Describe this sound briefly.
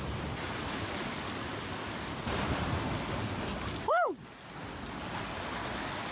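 Ocean surf washing over and around rocks at the shoreline, a steady rushing of breaking waves.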